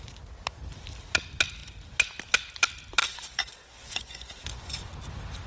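Batoning: a wooden baton knocking on the spine of a Kephart knife with an NMV steel blade to split small firewood. Sharp knocks, one about half a second in, then a quick run of about six between one and three seconds in, and another at the end.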